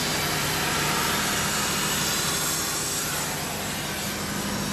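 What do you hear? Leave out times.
Steady hiss of a gas cutting torch cutting through steel, over the steady hum of an idling diesel engine.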